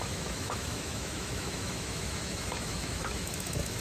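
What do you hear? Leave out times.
A few light, irregular clicks from a gas lantern's valve knob and push-button igniter being worked, over a steady hiss.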